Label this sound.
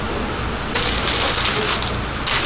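parchment paper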